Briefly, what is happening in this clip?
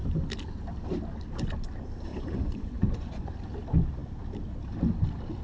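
Small boat drifting at sea: water slaps and knocks irregularly against the hull over a steady low rumble of wind on the microphone, with a few sharp clicks.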